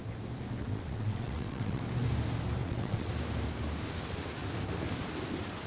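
Off-road vehicle engine rumbling low under a steady rushing noise, which grows a little louder about two seconds in.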